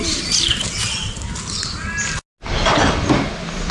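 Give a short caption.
Several birds chirping and calling.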